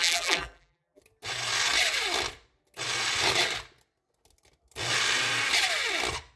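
Electric grinder pushed down and run in four short pulses of about a second each, grinding crayfish. The motor winds down with a falling whine after each pulse.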